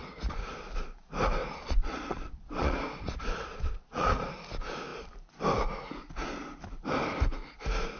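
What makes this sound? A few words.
breathing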